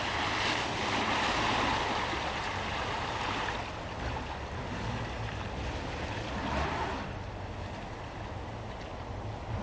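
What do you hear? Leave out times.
Subaru Forester e-Boxer SUVs driving slowly through a muddy puddle, tyres sloshing and splashing through the water over a steady low rumble.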